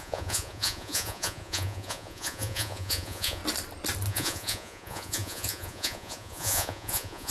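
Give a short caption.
Close-up eating sounds: fingers squishing and mixing rice with dal on a steel plate, and chewing. It is a steady run of many small, sticky, irregular clicks.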